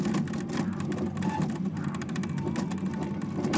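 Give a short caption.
Togo "Rally Kart" coin-operated battery car driving along, its electric drive motor and gearing running with a steady whirring rattle.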